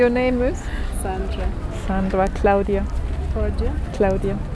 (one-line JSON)
{"title": "Street Market, Choma, Zambia - Chitenge traders - they dont want us here...", "date": "2018-08-13 11:07:00", "description": "When I returned to Choma in June 2018, after two years, I was surprised seeing merely big building work and no market stalls and traders along the road. Since I had already spent a good ten days in Lusaka, I had seen similar development there, had spoken with traders, and learnt that since outbreak of the Cholera earlier that year, street vending had been forbidden, and market traders mostly not allowed to return to their business (apart only from a very small group of those certified as handicapped). However, a majority of people in the Zambian society rely on this part of the economy for their and their family’s daily survival. A couple of street markets in Zambia had recently gone up in flames; and I came across various rumours of arson. The later may come with little surprise reading below a quote from a local government announcement in Southern Province In Jan.", "latitude": "-16.81", "longitude": "26.99", "altitude": "1316", "timezone": "Africa/Lusaka"}